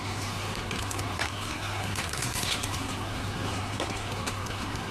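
A small cardboard Chocoball candy box being handled and opened: scattered light clicks and crinkles, a sharper click about one and a half seconds in and another near four seconds, over a steady low hum.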